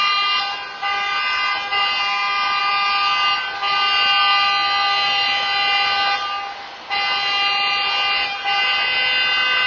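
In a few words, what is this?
car horn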